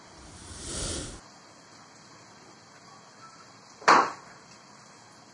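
A soft rushing noise swells for about a second and cuts off abruptly. About four seconds in comes a single sharp tap, the loudest sound here.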